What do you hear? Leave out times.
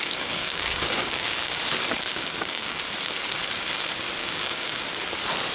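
Breaded walleye pieces deep-frying in hot oil in a cast-iron pan: a steady sizzle full of crackling.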